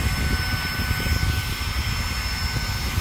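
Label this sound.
handheld vacuum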